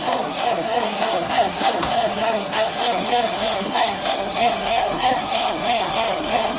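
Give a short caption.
Starter motor cranking the 1940 GAZ-M1's side-valve four-cylinder engine, the engine not catching after decades of standing, with fuel poured into the carburettor. The whine's pitch wavers up and down evenly.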